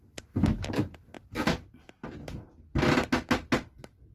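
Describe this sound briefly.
Irregular knocks, clunks and rattles of cabin doors and fittings being handled inside a sailing yacht's small wood-panelled cabin, in a string of separate bursts with quiet between.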